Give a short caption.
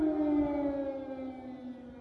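Air raid siren sounding a steady held tone.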